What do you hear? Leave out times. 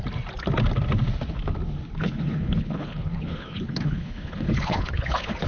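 Irregular knocks and clicks of gear being handled aboard a fishing kayak on the water, over a steady low rumble.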